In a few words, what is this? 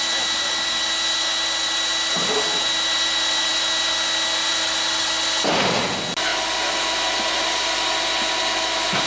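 steam locomotive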